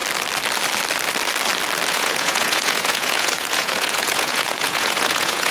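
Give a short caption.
Steady rain, a dense patter of drops that keeps up without a break.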